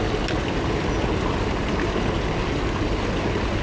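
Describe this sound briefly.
Steady rush of a trout stream's running water, even throughout.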